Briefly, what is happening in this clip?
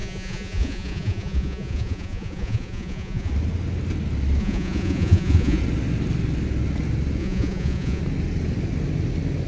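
Traffic passing on a rain-soaked road: tyres hiss through the water as cars go by, about three passes, over steady rain.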